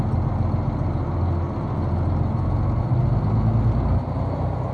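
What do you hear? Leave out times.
Diesel engine of the Hokuto limited express diesel railcar running, heard from inside the passenger cabin together with the train's running noise.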